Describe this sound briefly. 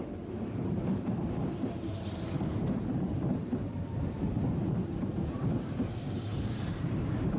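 Hanshin Railway commuter train rolling in over station pointwork, its wheels clattering and rumbling steadily.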